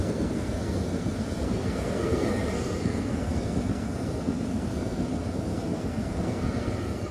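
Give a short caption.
TILO electric multiple-unit train running past along the station track.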